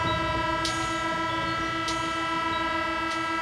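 Basketball arena's game horn sounding one long, loud, steady blast that stops near the end.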